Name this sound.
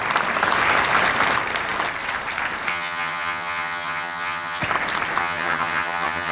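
applause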